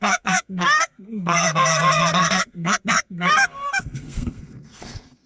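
Goose honking and clucking: a quick run of short, clipped notes, one longer honk in the middle, then a few more short notes. It stops about four seconds in.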